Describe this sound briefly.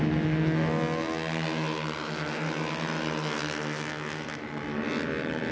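Racing motorcycle engines running hard at high revs on track, several times rising and falling in pitch as bikes accelerate and pass.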